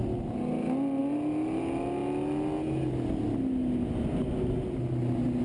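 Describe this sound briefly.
2004 Ford Mustang Mach 1's 4.6-litre V8 accelerating hard, its pitch climbing and dropping back at each gear change.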